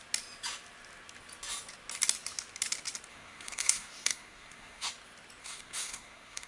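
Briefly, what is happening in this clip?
Typing on a computer keyboard: fast runs of key clicks with short pauses between them.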